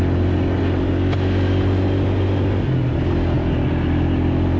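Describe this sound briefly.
Small off-road vehicle engine running steadily while riding, from a dirt bike or ATV.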